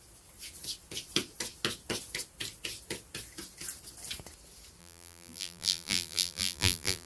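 Hands patting and rolling soft bread dough into balls on a floured tray: a run of quick soft pats and slaps, about four a second, pausing briefly midway and coming back louder and quicker near the end.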